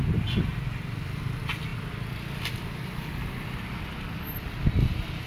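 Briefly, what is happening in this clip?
Road traffic: cars and trucks passing on a busy road. Several louder swells of low rumble and wind buffeting the microphone come and go.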